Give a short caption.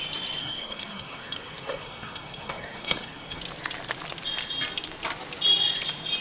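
Steady hiss of oil frying at a street-food stall.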